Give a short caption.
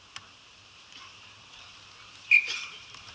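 Ball hockey play on an outdoor sport-tile rink.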